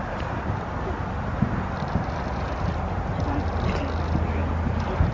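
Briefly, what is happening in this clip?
Muffled hoofbeats of horses cantering on sand arena footing, faint scattered thuds over a steady low hum.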